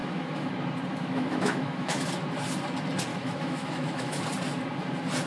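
Plastic zip-top bag crinkling and rustling in irregular bursts as flour-coated chicken wings are shaken in it and pulled out, over a low steady hum.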